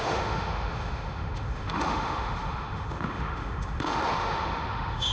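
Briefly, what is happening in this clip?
Tennis ball rally.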